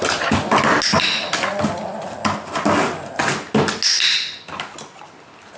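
A dog's claws clicking and tapping on a hardwood floor and on a cardboard box as it steps onto it. A training clicker snaps with a short high ring about half a second in and again about three and a half seconds in, marking the paw placed on the box.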